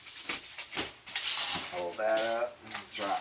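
Hands handling foam-board airframe parts and their servo wiring: rustling scrapes and a few sharp light knocks as the foam pieces are fitted together.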